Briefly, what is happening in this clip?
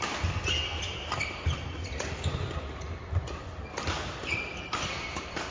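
Badminton doubles rally.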